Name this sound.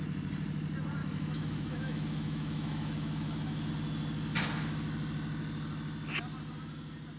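machine hum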